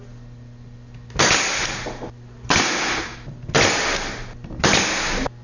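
Pneumatic nail gun firing four times, roughly a second apart, driving fasteners into a wooden beehive frame to fix it together. Each shot is a sharp snap with a short hiss after it.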